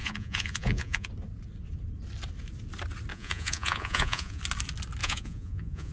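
A tarp rustling and crinkling as it is handled, with quick runs of small clicks and clinks from small metal parts, over a steady low rumble.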